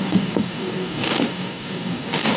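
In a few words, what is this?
cat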